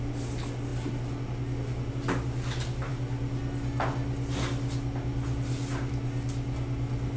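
A steady low hum that pulses evenly, with a few soft knocks and swishes scattered through it, the clearest about two and three and a half seconds in.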